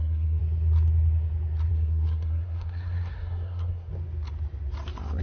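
A steady low hum with scattered faint clicks and taps.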